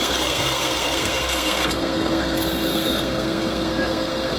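Pottery-forming machines running while making earthenware pots: steady mechanical noise from the spinning molds and the metal tool shaving the clay, with a steady hum underneath.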